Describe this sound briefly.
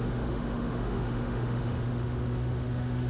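Lambretta RB20-engined racing scooter's two-stroke engine running hard at racing speed, held at steady high revs.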